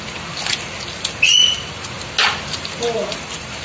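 Low room tone broken by a short, high-pitched chirp about one and a half seconds in and a single sharp knock about a second later.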